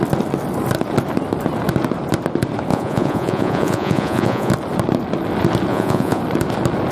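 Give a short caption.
Fireworks display.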